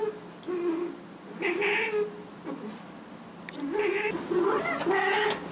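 Domestic cat in heat yowling over and over, drawn-out wavering calls about once a second, growing louder near the end.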